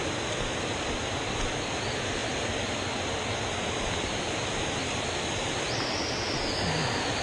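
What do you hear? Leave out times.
Steady rush of water pouring over a dam, with a few faint knocks.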